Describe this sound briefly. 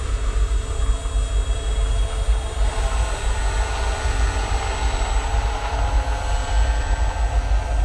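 Motor and propeller of an RC paramotor in flight, a hum whose pitch rises and falls with the throttle.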